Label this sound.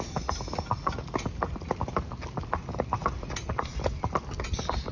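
horse hooves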